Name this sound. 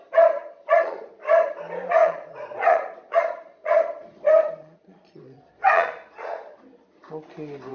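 dog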